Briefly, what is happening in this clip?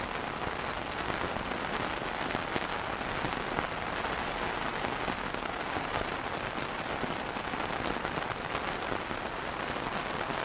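Light rain falling steadily on an umbrella canopy: a dense, even hiss of many small drops that neither builds nor fades.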